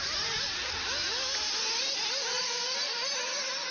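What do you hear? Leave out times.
Several small nitro two-stroke glow engines in RC off-road racing cars revving up and down as they race, their whining pitches rising and falling and overlapping one another.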